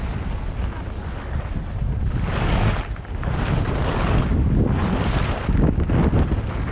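Wind buffeting a helmet-mounted GoPro microphone as a skier runs downhill, a loud steady rumble. From about two and a half seconds in, the skis scrape and hiss on hard, crusty snow three times, about a second apart, as the skier turns.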